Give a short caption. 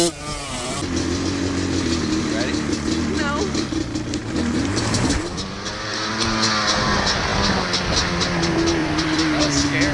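Dirt bike engine heard from on board, revving up and down over and over as it is ridden.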